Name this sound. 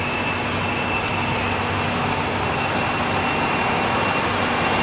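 jet engine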